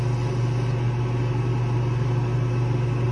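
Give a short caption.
Electric fan running with a steady low hum and an even rush of air.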